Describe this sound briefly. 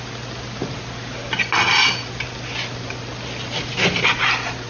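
Kitchen handling sounds: a glass blender jar being handled and set down, and a chef's knife cutting an orange on a wooden cutting board, heard as a few short scrapes and knocks.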